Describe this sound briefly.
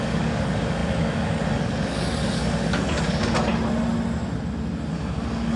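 2015 Takeuchi TB290 excavator's diesel engine running steadily while the machine slews and works its boom.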